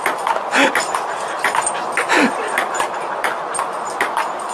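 Table-tennis ball clicking back and forth in a rally, bouncing on the table and off the paddles a few times a second. A dog calls out twice over it, the second call falling in pitch.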